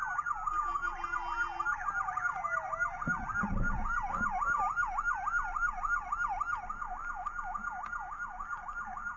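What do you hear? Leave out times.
Emergency sirens of an ambulance convoy sounding together.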